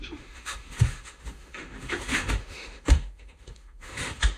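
Shuffling and rustling as a person grapples to hoist a large Great Pyrenees off the floor, with three dull thumps about a second, three seconds and four and a half seconds in, the middle one the loudest.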